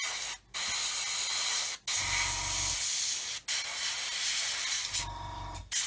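Airbrush spraying green paint. The hiss of air and paint comes in bursts of about a second and a half, with brief breaks between them as the trigger is released.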